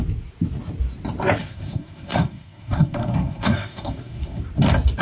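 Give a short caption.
Irregular sharp plastic clicks and knocks from the back of a Citroën C4 Grand Picasso headlamp as its bulb, wire clip and wiring connectors are handled inside the socket.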